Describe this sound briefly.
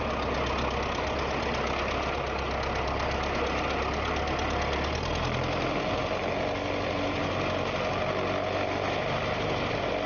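Homemade 1927 Model T Ford tractor's four-cylinder flathead engine running steadily under way, pulling a walking plow.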